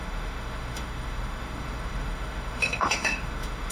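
Glassware clinking: a few sharp glass-on-glass knocks in quick succession about three seconds in, with a faint click earlier, as a small glass cup and a glass mixing bowl are handled.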